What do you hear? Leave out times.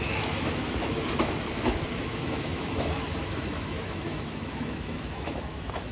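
Passenger coaches of a Thai ordinary train rolling past, wheels clicking and clattering over the rail joints, easing off slightly as the train draws away.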